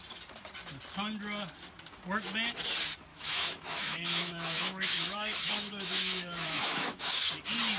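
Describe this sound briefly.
Hand sanding with a 60-grit sanding block on a fiberglass-and-epoxy patch on a KR2S wing.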